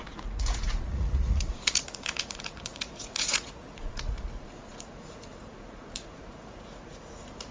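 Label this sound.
card pack wrapper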